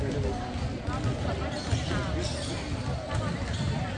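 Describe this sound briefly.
Basketball bouncing on a wooden gym floor as it is dribbled, repeated thuds echoing in a large hall, with voices throughout.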